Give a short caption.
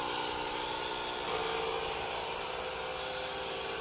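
Cordless battery tyre inflators and a small cordless air compressor running together, a steady motor-and-pump drone as they fill empty tyres.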